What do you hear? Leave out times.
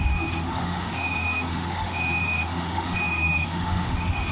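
Diesel engine of a Cat 345 GC excavator running steadily under load as it digs and loads a dump truck.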